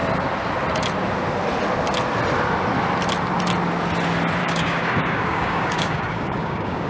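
Union Pacific EMD SD70ACe diesel locomotives running steadily as they approach at the head of an intermodal train, with a steady hum in the middle and a few faint ticks.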